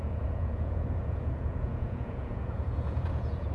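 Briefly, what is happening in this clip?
Tokara-class patrol vessel's engines running with a steady low rumble as it comes into port.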